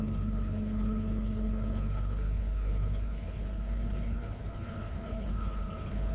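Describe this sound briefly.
Volvo EWR150E wheeled excavator working.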